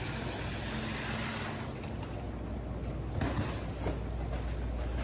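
Hand truck stacked with cardboard cases rolling across a hard store floor with a steady rumble. About three seconds in there are a few sharp knocks as the load is brought to a stop and the boxes bump.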